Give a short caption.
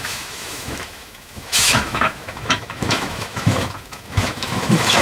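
Rummaging under a desk: scattered knocks, clicks and rustles of things being moved and handled.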